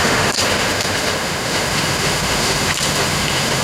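A person chewing a mouthful of food close to the microphone, with a few sharp wet clicks spread through the chewing.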